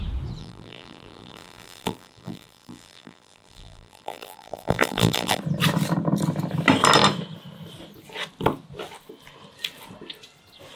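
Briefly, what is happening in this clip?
A large knife cutting through a raw whole chicken on a wooden cutting board.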